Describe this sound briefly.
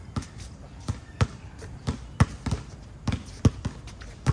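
Basketball being dribbled on a court.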